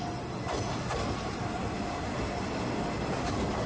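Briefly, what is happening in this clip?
Two-car local train pulling into the platform at low speed, a steady low rumble of wheels on rail.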